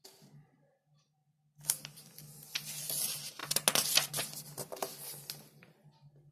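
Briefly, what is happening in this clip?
Paper pages of a bound manual being turned and pressed flat by hand.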